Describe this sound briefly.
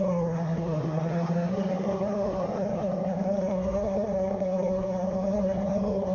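FPV quadcopter's brushless motors whining steadily as it flies, the pitch rising and dipping with the throttle.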